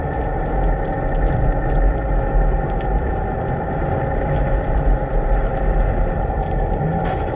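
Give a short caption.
A boat's engine running, heard underwater as a steady hum with several held tones.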